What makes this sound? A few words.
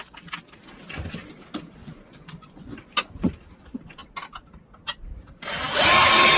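cordless drill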